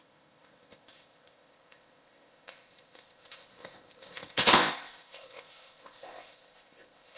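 A blade slicing packing tape on a cardboard box, with small scattered clicks and scrapes. About four and a half seconds in comes a loud rip of tape and cardboard as the box flaps are pulled apart, followed by softer cardboard scraping and rustling.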